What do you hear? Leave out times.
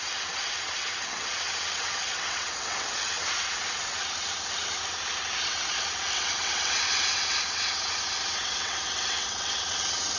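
Airbrush spraying paint onto a galvanized-sheet spoon lure.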